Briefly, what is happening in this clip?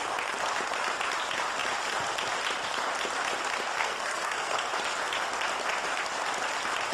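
Audience applauding: dense, steady clapping with no letup.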